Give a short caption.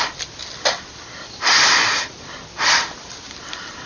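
Someone blowing through a straw-like tube in repeated short and longer puffs, about fifteen of them at uneven intervals, to push wet acrylic pour paint outward across the surface.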